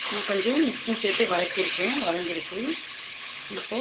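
Chopped onion and tomato sizzling in oil in an aluminium pressure cooker as they are stirred with a wooden spatula. Over it, a person's voice rising and falling in pitch is loudest for most of the first three seconds.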